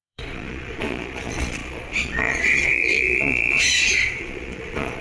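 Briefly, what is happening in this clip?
Pigeons cooing.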